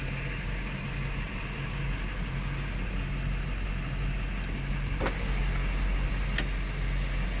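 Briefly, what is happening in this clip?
Chevrolet Duramax 6.6-litre V8 turbodiesel idling, heard from inside the truck's cab as a steady low rumble with an even pulse.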